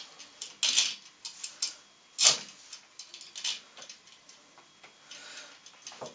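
Small irregular metallic clicks and scrapes from a brass Protector miner's safety lamp as its striking mechanism is pushed into the base. The sharpest click comes about two and a half seconds in.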